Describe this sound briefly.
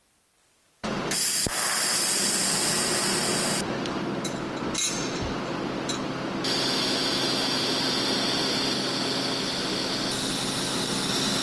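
TIG welding arc on stainless steel, a steady hiss and buzz.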